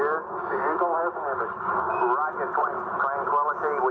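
Narrow-band radio voices: recorded Apollo 11 air-to-ground transmissions from the lunar landing, speech continuing throughout.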